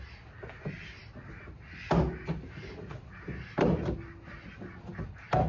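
Rear interior trim panel of a Subaru Sambar Dias van being pried off with a small pry bar: three sharp pops about every second and a half as the retaining clips let go, each with a short ringing from the body, and quieter scraping and creaking of the panel between them.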